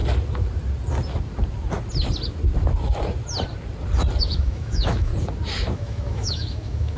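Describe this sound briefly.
Birds chirping faintly now and then in short, quick falling notes, with a few low thumps.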